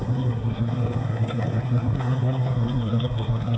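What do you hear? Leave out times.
Truck engine running steadily at idle, an even low-pitched hum with no revving.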